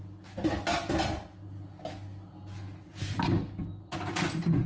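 Kitchenware clattering at a sink: a metal pot lid and dishes knocked and set down in a few separate clinks and clunks about a second in and again past the three-second mark, over a steady low hum.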